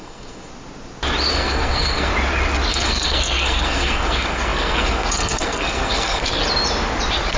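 Outdoor woodland ambience: birds chirping and calling over a low steady rumble, with a few faint clicks. The first second or so is near silent before the ambience starts abruptly.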